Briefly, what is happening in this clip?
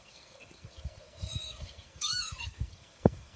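Northern lapwing calling over and over.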